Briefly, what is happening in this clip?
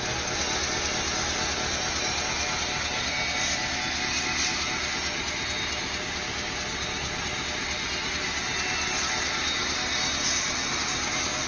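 Pickup truck engine idling steadily, with an even low pulsing.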